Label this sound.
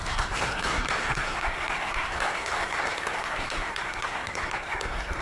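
applause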